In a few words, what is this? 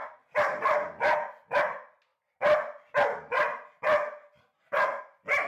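dog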